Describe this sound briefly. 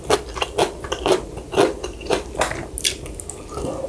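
Close-miked eating: a person biting and chewing crunchy food.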